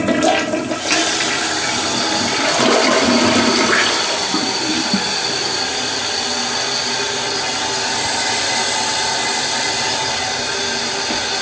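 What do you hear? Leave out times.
Toilet flushed by the handle on the side of its tank.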